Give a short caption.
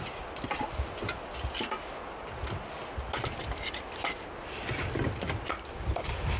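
Kitchen work.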